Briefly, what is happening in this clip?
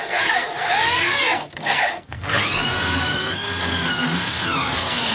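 Electric motor of a power tool starting briefly and dropping away.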